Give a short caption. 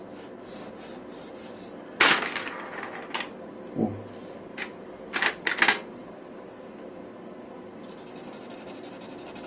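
Chalk-pastel pencil scratching over textured pastel paper.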